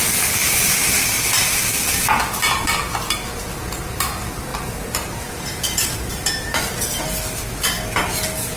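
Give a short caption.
Abalone and minced garlic sizzling on a hot steel teppanyaki griddle, with metal spatulas and a knife clicking and scraping on the plate.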